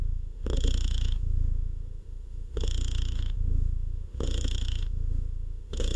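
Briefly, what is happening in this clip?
Domestic cat purring steadily.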